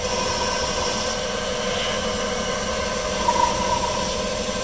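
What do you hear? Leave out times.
Small CNC lathe's spindle running with a steady whine.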